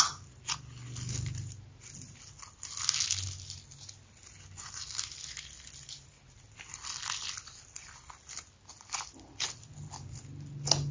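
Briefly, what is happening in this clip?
Foam slime full of tiny foam beads being pressed, kneaded and stretched by hand, giving irregular crunchy crackles and squishes in bursts with short lulls between.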